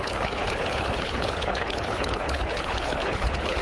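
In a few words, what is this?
wind noise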